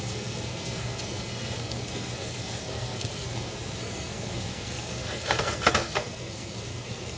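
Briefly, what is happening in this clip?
Vegetables sizzling steadily in a pan over a gas burner.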